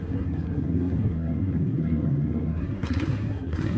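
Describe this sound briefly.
Cruiser-style motorcycle engine running under way as the bike is ridden, with a steady low exhaust pulse that rises and eases a little as the throttle changes.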